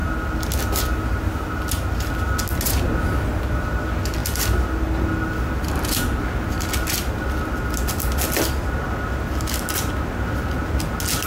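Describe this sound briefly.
Masking tape being handled and pulled off a canvas: scattered, irregular short crackles and clicks over a faint steady hum.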